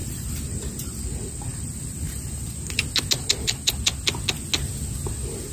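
An animal's rapid call: about ten sharp chirps at roughly five a second, starting about three seconds in, quickly loud and then fading away.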